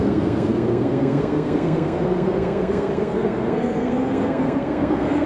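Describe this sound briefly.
Metro train on the St Petersburg metro moving off from the platform. Its traction motors whine, rising steadily in pitch as it speeds up, over a continuous rumble of wheels on rail.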